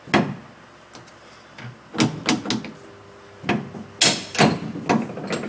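Blackpool Standard tram 159 creeping forward along the depot track: a string of sharp clunks and knocks, the loudest a little past halfway, with a faint steady hum joining about halfway through.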